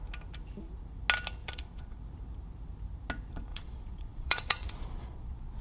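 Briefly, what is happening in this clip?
Ratchet and socket snugging down the aluminium crankcase side cover bolts on a Tillotson 212 small engine: scattered sharp metallic clicks and clinks, some ringing briefly, over a low steady hum.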